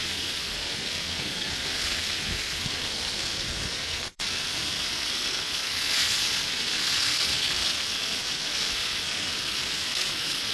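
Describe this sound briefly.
K'NEX model roller coaster running, its train clattering along the plastic track in a steady hissing rattle.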